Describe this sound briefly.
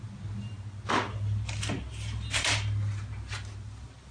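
Wood-framed fiberboard panels being handled and set down on a concrete floor: a series of knocks and short scrapes.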